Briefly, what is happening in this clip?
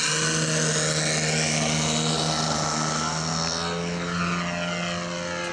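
The 3W 170cc two-stroke petrol engine of a Krill Model SU-29 radio-control aerobatic plane, with its propeller, running at a steady throttle in flight.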